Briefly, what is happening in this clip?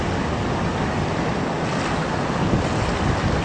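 Wind rushing on the microphone over the wash of water at the shore.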